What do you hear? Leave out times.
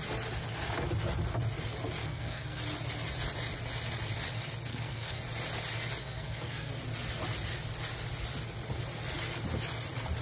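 Steady low hum and hiss of background noise.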